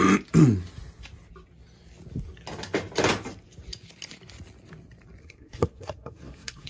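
Handling noises from work on a circulator pump: two louder scraping, clattering bursts, one at the very start and another about two and a half seconds in, then scattered light clicks and knocks.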